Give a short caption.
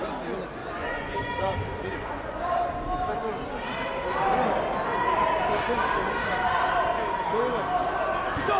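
Taekwondo bout in a sports hall: background voices with occasional sharp thuds of kicks and feet on the foam mats and body protectors.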